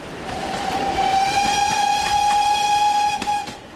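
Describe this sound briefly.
Train horn sounding: a short note.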